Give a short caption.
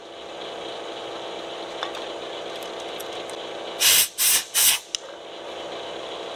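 Vertical milling machine running steadily as a carbide end mill cuts a keyway along a stainless steel pump shaft under power feed.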